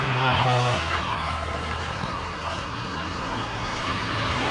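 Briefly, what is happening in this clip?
Road traffic under a steady background drone, with several vehicles passing by as brief swells of tyre noise.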